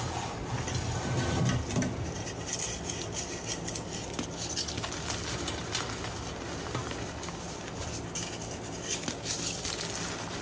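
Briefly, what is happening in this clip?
Hands crumbling and crushing blocks of reformed gym chalk into loose powder: a continuous crisp crunching and crackling, with a few dull thumps as chunks are pressed down.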